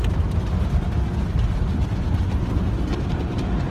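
Car wash wraparound brushes scrubbing the car's body with foam, heard from inside the cabin: a steady rumbling swish with many light slaps of the cloth strips.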